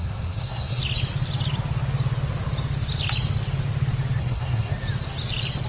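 Steady high-pitched drone of insects in a marshy rice field, with scattered short bird chirps and a single sharp click about three seconds in.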